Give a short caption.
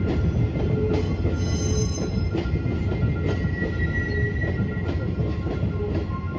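Loaded cement tank wagons of a freight train rolling past.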